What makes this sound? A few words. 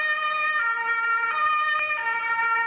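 siren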